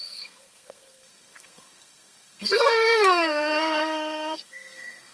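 Basset hound crying in distress. A thin, high whine fades out about half a second in. Then comes a long, loud cry of about two seconds that falls in pitch and then holds steady.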